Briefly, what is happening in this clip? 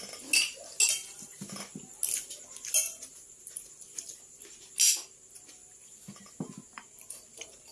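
Metal spoon clinking and scraping against a plate while eating, in scattered sharp clicks.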